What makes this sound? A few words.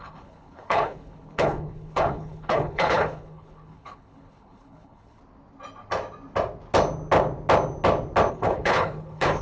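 hammer on anvil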